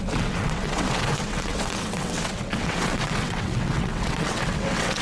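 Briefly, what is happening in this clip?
Hands pressing, crumbling and scooping dusty reformed gym chalk and Holi colour powder: a continuous soft, gritty crunching with many small crackles and a few sharper crunches.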